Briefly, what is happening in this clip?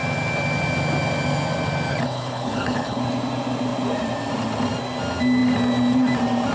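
Prusa i3 DIY kit 3D printer running, laying down the first layers of its first print: stepper motors whine in short, irregular bursts of changing pitch as the print head moves, over a steady low hum.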